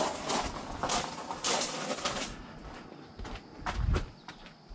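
Footsteps crunching on a gravel path: several uneven steps in the first couple of seconds, then fainter scattered clicks and a dull thump about four seconds in.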